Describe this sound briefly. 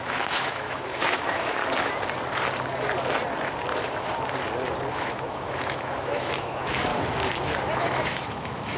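Indistinct voices and footsteps.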